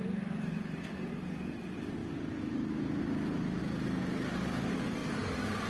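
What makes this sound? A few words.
traffic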